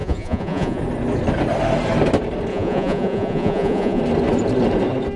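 Diesel semi-truck engines running with a steady rumble as a tractor-trailer creeps past close alongside, heard through a dashcam in the cab. It cuts in a moment after the start.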